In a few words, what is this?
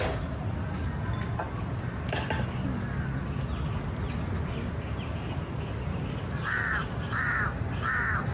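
crow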